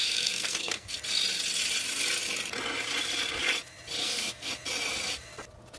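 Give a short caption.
A gouge cutting into a log spinning on a wood lathe, giving a rough scraping hiss in stretches that start and stop abruptly.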